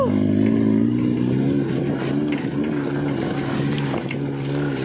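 A vehicle engine running steadily at low speed, its pitch wavering slightly.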